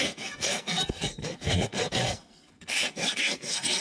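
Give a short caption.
Farrier trimming a horse's hoof: a few sharp cuts of hoof nippers on the hoof wall.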